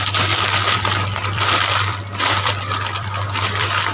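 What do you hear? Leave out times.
Rustling and crinkling of clothes and their packaging being handled and searched through.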